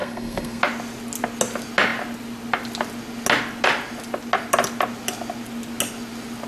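A metal fork clinking and scraping against a small glass bowl as it whips soft cream cheese filling: irregular light clinks with a few sharper ones, over a faint steady hum.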